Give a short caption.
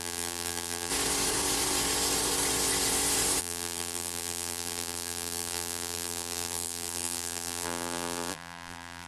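Handheld angle grinder running steadily as it cuts through steel railroad spikes.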